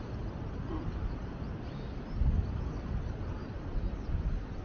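Gusty low rumble of wind buffeting the microphone, swelling louder about two and a half seconds in.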